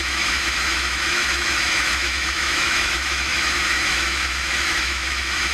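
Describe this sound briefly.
Light propeller airplane in steady level flight: an unbroken engine-and-propeller drone with rushing air noise over it.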